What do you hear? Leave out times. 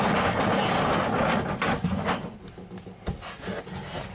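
Steel coil springs clattering and scraping against each other in a plastic tote as a hand rummages through the pile.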